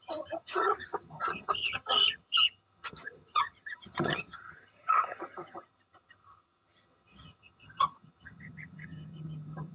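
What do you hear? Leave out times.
Aseel chickens clucking and calling in short, scattered bursts.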